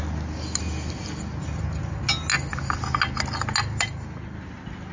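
Irregular light metallic clinks and taps, a cluster of them about two to four seconds in, from a socket and extension working the bolt as the front anode of a Bravo 3 outdrive is tightened down. A steady low hum runs underneath.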